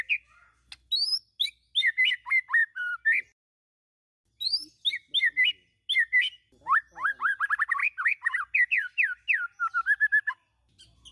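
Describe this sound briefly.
White-rumped shama singing in loud phrases of fast repeated notes, mostly falling in pitch and mixed with sharp clicks, with three short pauses.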